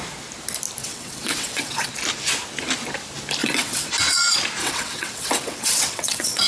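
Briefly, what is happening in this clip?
Close-up eating sounds of a man eating noodles.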